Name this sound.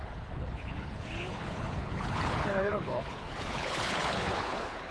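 waves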